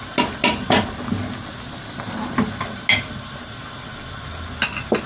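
A metal spoon knocked three times in quick succession on the rim of an aluminium cooking pot, followed later by a few lighter clinks of kitchen utensils.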